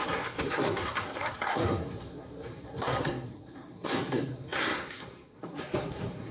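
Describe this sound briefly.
Irregular knocks and scraping as ceiling boards and metal framing are handled and fitted.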